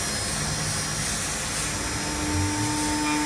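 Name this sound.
CNC router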